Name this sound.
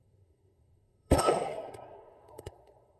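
revolver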